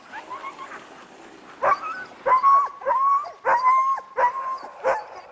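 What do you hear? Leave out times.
Sled dogs yipping and barking, several at once.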